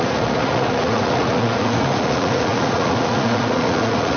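Shinkansen Class 923 'Doctor Yellow' inspection train (a 700-series-based set) at the platform: a steady hum with a few low held tones under an even rushing noise.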